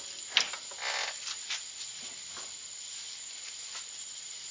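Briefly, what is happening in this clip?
Metal clunks, scrapes and rattles as an ATV transmission is tilted and worked out of the frame by hand.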